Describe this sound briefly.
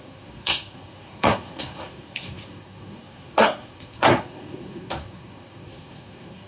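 Metal kitchen tongs clicking and knocking against a roasting pan while turning roasted carrots in the gravy: about six light clicks and short scrapes, spread unevenly.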